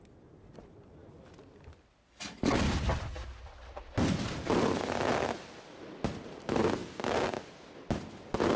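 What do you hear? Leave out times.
Aerial multi-salute cylinder fireworks shell bursting overhead: about ten loud, echoing bangs.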